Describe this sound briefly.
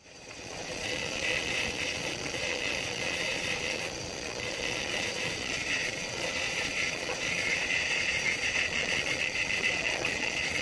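Bench grinder wheel working the steel cylinder of a pneumatic chipping hammer, cleaning off rust.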